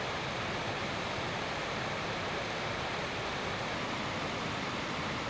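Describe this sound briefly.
River water pouring over a weir in a steady rushing wash.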